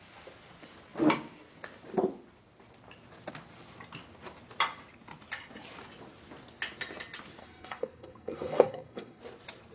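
Dishes and cutlery clinking at a dinner table, with scattered small knocks and clicks and a few brief vocal sounds.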